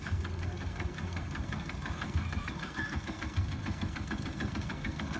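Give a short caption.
Single-cylinder diesel engine of a Kubota two-wheel walking tractor running at a steady idle, with a fast, even knocking beat.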